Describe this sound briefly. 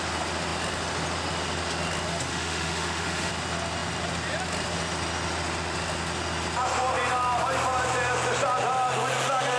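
A Case pulling tractor's diesel engine runs hard under load as it drags the weight sled.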